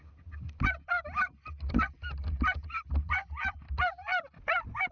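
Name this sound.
dog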